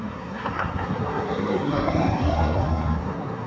Sound effects > Vehicles
car driving by
A car passing by on tarmac
car, drive